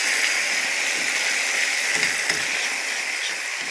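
Thick mushroom-soup gravy sizzling steadily in a hot skillet while a metal spoon stirs it, with a few faint scrapes as the browned bits are worked off the bottom of the pan.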